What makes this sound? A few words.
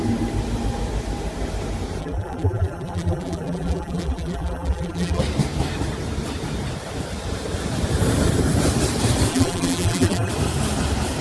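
freight train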